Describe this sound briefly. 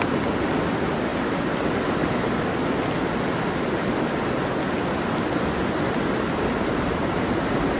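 Mountain river running: a steady, even rush of flowing water.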